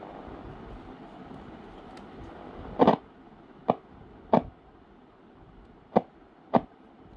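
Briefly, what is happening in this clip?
National FM45 radio-cassette recorder's radio giving noisy, hissing reception, unclear for lack of an antenna.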